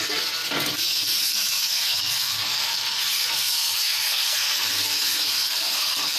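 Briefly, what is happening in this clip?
Sliced onions frying in hot oil in a steel kadai.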